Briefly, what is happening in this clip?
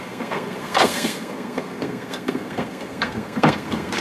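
Steady low hum of a running desktop PC's case fans, with scattered clicks and knocks.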